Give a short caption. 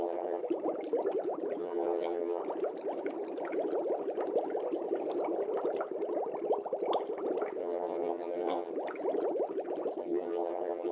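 Water bubbling steadily, a dense fine crackle with no break or change.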